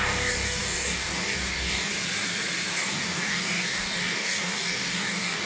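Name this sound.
frying food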